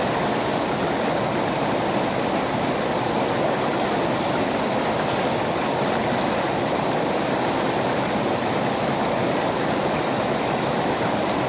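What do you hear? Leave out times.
Shallow river water running over a rock bed: a steady rush of flowing water with no breaks.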